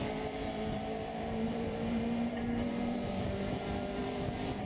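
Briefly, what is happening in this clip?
Racing pickup truck's engine heard from inside its cabin, the revs climbing and dropping again and again through gear changes and corners, over a steady rush of road and wind noise.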